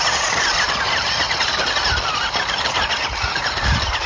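Toy RC rock crawler's electric motor and gearbox whining as it climbs a dirt slope, the whine wavering up and down in pitch over a dense hiss. It starts and cuts off suddenly.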